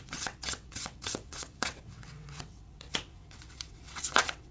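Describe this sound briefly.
A deck of oracle cards being shuffled by hand: a run of irregular soft card flicks and snaps.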